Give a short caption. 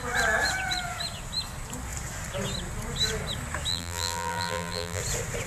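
Helmeted guineafowl calling.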